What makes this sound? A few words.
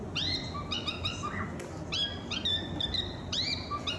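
cockatiel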